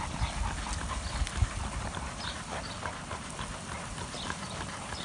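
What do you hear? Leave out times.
Dogue de Bordeaux dogs panting and moving about, with scattered light footsteps on dry grass and dirt.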